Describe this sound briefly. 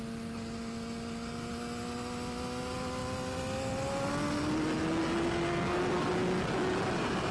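BMW S1000RR's inline-four engine pulling hard at high revs, with wind noise.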